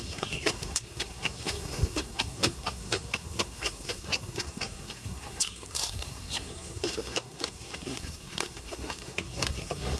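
Close-miked eating: a person biting and chewing fried pork belly and spicy papaya salad, with many quick crunches and mouth clicks, several a second.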